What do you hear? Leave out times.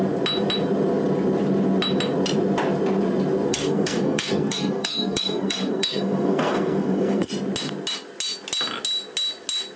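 Hand hammer forging a red-hot O1 high-carbon steel knife blade on an anvil.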